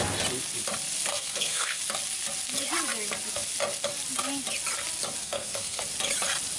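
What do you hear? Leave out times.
Metal ladle stirring and scraping vegetables in a steel wok, clicking against the pan over a steady sizzle of frying oil.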